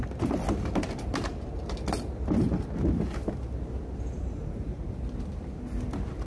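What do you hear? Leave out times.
Irregular clicks, taps and rustles of tools and a plastic drain fitting being handled on a plastic tarpaulin liner.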